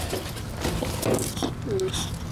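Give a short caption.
A dog sniffing and snuffling hard at close range, a few short sharp sniffs spread out.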